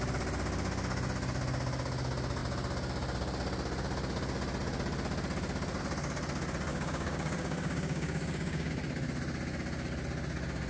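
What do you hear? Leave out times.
Keestrack Novum mobile screener running, its Deutz diesel engine going at a constant speed under a fast, steady mechanical rattle.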